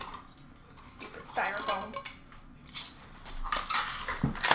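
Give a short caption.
A cardboard trading-card box and its contents handled over a glass counter: scattered taps, clicks and scrapes as the box is opened.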